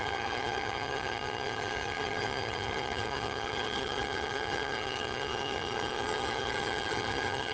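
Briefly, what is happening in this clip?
Diesel locomotive engine running steadily at idle as the locomotive is turned on a turntable, with some faint squealing mid-way.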